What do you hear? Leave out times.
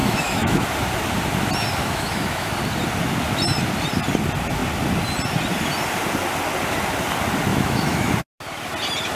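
Ocean surf breaking and washing steadily, with short high calls of gulls scattered throughout.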